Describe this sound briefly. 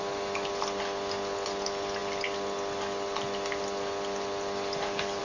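Apple vinegar trickling from a bottle onto chopped vegetables in a blender jar: faint, scattered drips and small splashes, over a steady low hum.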